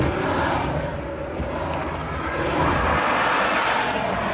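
Car driving, heard from inside the cabin: steady tyre and road noise as it slows onto the road shoulder, swelling a little about two and a half seconds in, with a few knocks at the start from the camera being handled.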